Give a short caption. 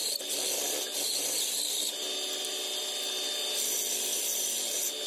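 Bench belt sander grinding a steel knife blade: steady motor hum under the hiss of steel on the abrasive belt, which swells and eases as the blade is pressed on and lifted.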